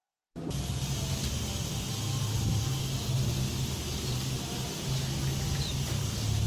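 About a second of silence, then steady background noise cuts in suddenly: an even hiss with a low rumble under it, with a few louder bumps right at the end.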